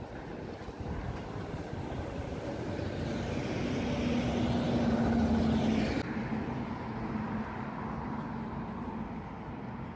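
Street traffic: a motor vehicle engine passing close by, swelling to a peak about five and a half seconds in and then fading.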